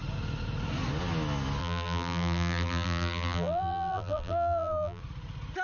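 Several motorcycles riding past together, their engines revving, the engine note dipping and then rising again in the middle. Near the end come two loud, long held tones.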